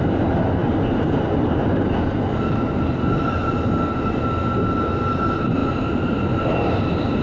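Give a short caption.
Kintetsu Series 23000 Ise-Shima Liner electric train running at speed, heard inside its front passenger cabin: a steady rumble of wheels on rail.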